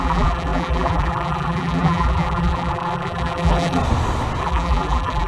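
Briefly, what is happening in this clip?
Steady road traffic noise.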